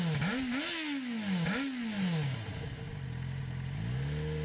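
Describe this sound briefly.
Yamaha XJ6 Diversion F's 600 cc inline-four on its stock exhaust, idling and revved in repeated quick throttle blips that rise and fall back to idle, in three bunches with steady idle between.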